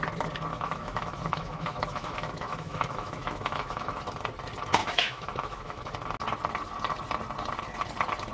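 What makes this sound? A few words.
running tap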